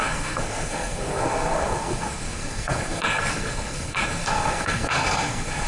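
Chalk writing on a blackboard: faint, irregular taps and short scrapes.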